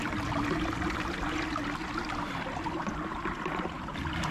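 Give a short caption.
Shallow river water trickling and sloshing around people wading in it.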